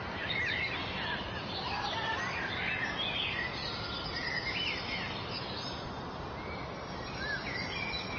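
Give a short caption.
Many small birds chirping, short overlapping calls all the way through, over a steady background hiss.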